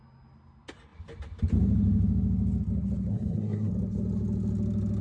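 Can-Am Commander side-by-side starting: a click about a second in, brief cranking, then the engine catches and runs steadily and loudly through its new MBRP slip-on exhaust.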